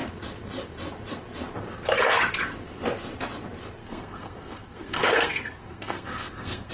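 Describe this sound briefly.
Wet shave with a hand razor over a lathered face.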